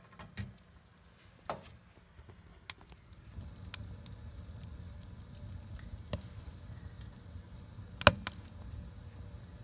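Wood fire in a wood-burning tent stove crackling, with scattered sharp pops, the loudest about eight seconds in, over a low steady rumble that starts about three and a half seconds in.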